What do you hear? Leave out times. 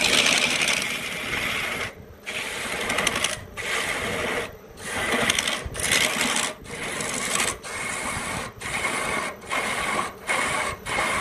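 Wood being worked with a tool in quick repeated strokes.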